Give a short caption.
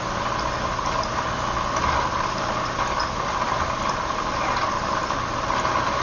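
Aquarium filtration running steadily: a constant hum with bubbling, trickling water.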